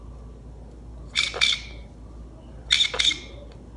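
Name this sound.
conure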